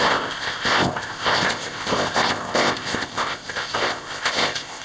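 Footsteps on the gritty rock floor of a narrow mine tunnel, each step a short scuff or crunch, at a steady walking pace of about two steps a second.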